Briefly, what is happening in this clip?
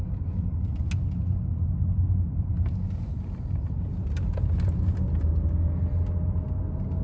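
Inside the cabin of a BMW 530i E39 cruising at about 60 km/h, its straight-six turning near 2,000 rpm: a steady low engine and road rumble.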